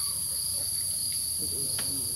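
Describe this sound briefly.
Steady, high-pitched drone of an insect chorus, crickets or cicadas, unbroken in two shrill bands.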